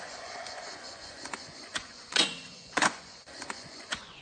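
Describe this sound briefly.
Skateboard wheels rolling on concrete.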